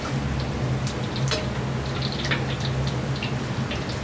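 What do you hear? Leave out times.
Gas wok burners on a restaurant range running with a steady low roar, with scattered light crackles and ticks from the hot woks.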